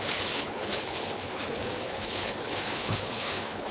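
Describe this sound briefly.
Plastic wrapping crinkling and rustling in irregular bursts as a folded tripod stand is handled and unwrapped, with a few light knocks.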